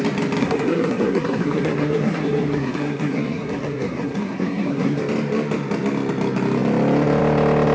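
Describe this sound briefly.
A 2005 Ski-Doo MXZ 800 HO snowmobile's twin-cylinder two-stroke engine catches just after a pull on the recoil starter and runs loudly. It is revved with the throttle.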